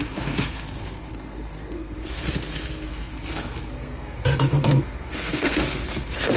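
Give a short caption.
Scissors snipping into a plastic bubble-wrap shipping pouch.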